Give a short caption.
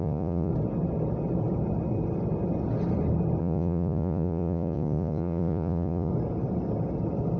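Steady road and engine noise heard inside a car driving at speed.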